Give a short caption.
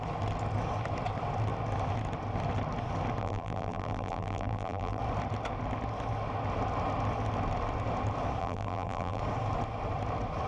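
Wind rushing over a handlebar-mounted camera on a road bike at about 40–50 km/h, with tyre and road rumble coming through the mount. Loud and steady.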